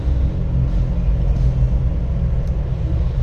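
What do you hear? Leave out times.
Steady low rumble of background noise with a faint hum, over which come a few faint light clicks of small phone parts and a precision screwdriver being handled on a mat.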